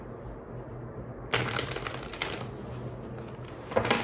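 A deck of tarot cards shuffled by hand, the cards sliding and flicking between the hands. A quick flurry of crackling card clicks starts about one and a half seconds in and lasts about a second.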